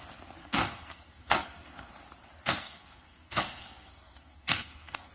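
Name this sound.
digging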